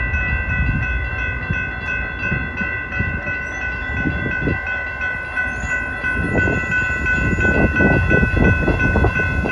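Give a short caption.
Railroad crossing bells ringing steadily while a passenger train rolls through, its wheels clacking over the rail joints.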